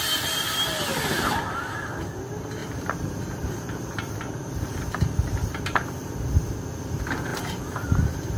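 Compressed air from an air hose blasting through a dryer vent pipe, a loud hiss that cuts off about one and a half seconds in. Then scattered clicks and light knocks.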